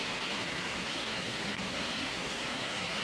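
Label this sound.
soundtrack hiss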